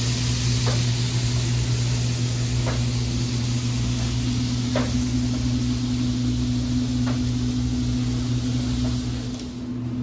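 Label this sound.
knocking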